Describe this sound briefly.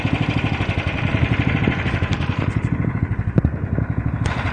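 Snowmobile engine running steadily, with occasional low thumps and buffeting.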